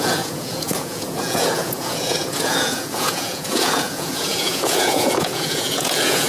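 Loose stones and gravel being handled and stepped on: scattered faint clicks, knocks and short scrapes at irregular intervals.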